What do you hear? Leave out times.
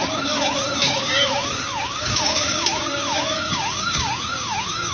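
Emergency-vehicle siren in a fast yelp.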